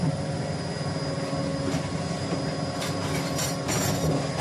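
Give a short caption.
A plastic cutting board being washed in a stainless-steel kitchen sink: a few short knocks and scrubbing sounds.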